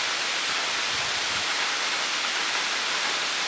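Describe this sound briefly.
Small waterfall pouring in two thin streams off a rock ledge and splashing onto rocks and a shallow pool below: a steady, even hiss of falling water.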